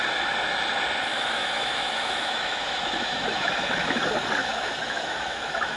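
Steady underwater hiss and rumble picked up through a camera's waterproof housing, with no distinct events.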